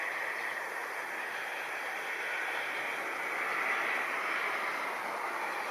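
Distant jet engines of an Embraer 175 regional jet on its landing approach: a steady rushing noise that slowly grows louder.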